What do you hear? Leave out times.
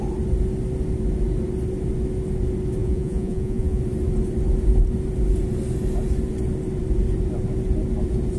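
Cabin noise of an Airbus A320neo taxiing at low thrust, heard from a window seat beside the wing: the engines run with a steady hum holding one constant tone over a low, uneven rumble.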